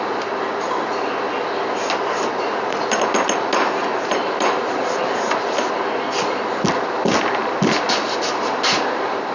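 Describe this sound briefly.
Domestic cat chewing a mouse: irregular sharp crunches and clicks, some in quick clusters, over a faint steady background hiss.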